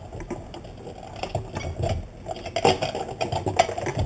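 Scattered light clicks and taps from the fuel pump assembly being worked loose in the fuel tank opening, where it has snagged on something.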